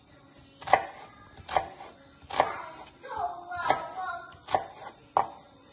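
Kitchen knife cutting an onion on a wooden cutting board: six separate knocks of the blade striking the board, slow and unevenly spaced.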